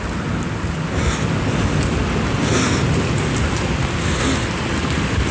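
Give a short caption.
Rainstorm picked up by a phone's microphone.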